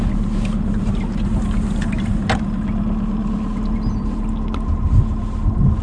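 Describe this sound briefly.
A boat's outboard motor idling with a steady hum. A few sharp clicks or knocks sound over it.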